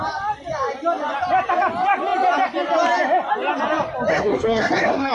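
Several people talking over one another: group chatter.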